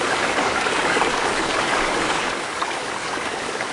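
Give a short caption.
A shallow stream running over rocks.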